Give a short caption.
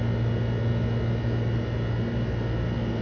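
Steady machine hum: a strong low drone with several constant high tones over it, and a fainter mid tone that fades in and out.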